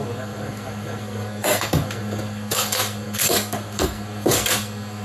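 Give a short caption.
Nerf foam-dart blasters firing and darts hitting furniture and cardboard.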